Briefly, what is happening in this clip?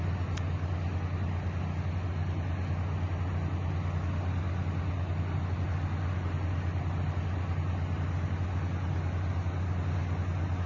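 Water well drilling rig running steadily: a constant low engine drone with a rushing hiss of compressed air blasting muddy water and cuttings up out of the borehole.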